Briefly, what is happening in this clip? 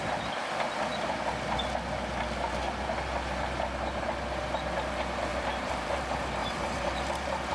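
Shantui DH17C2 crawler bulldozer working in sand: its diesel engine runs under load, with the steel tracks making a rapid rhythmic clatter throughout.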